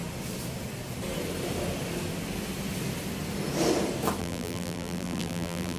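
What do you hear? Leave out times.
Steady low mechanical hum, like an engine or machine running.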